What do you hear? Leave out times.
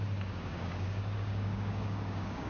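Road traffic: vehicles passing one after another, their tyre noise swelling and fading several times over a steady low engine hum.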